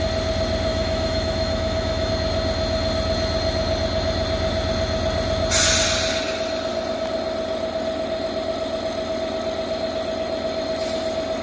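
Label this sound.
locomotive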